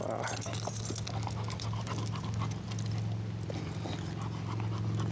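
A dog panting, with scattered crunches of footsteps on desert gravel and a steady low hum underneath.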